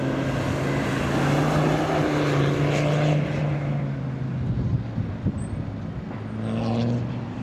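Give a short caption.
Land Rover Defender 90's Td5 five-cylinder turbodiesel engine driving round a dirt track, its note rising and falling with the throttle.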